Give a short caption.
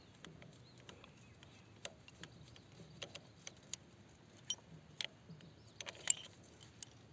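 Scattered metallic clicks and clinks of a socket wrench tightening a motorcycle's oil drain bolt.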